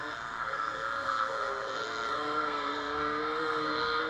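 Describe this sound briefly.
Small two-stroke motorcycle engine, heard from the rider's seat, revving up and dropping back over and over as the bike is ridden round an off-road course, with other bikes' engines close by.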